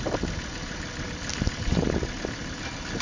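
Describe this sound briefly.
Kubota M4700 tractor's diesel engine running as the tractor drives slowly across gravel.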